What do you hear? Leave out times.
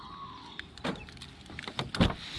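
Car door being unlatched and opened: a series of sharp clicks and knocks from the handle and latch.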